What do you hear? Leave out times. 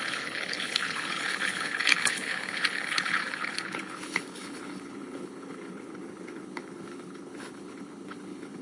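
Water swirling and bubbling in a tornado-maker toy's cylinder, over the steady hum of its small motor.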